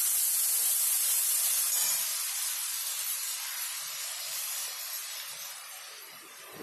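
Onion, ginger-garlic and spice paste sizzling in a hot kadai after a splash of water, a loud hiss that dies away steadily over several seconds. A single sharp tap about two seconds in.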